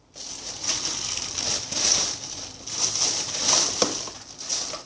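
Plastic packaging crinkling and rustling as hands rummage through a pile of squishy toys, starting about a third of a second in and going on in uneven surges.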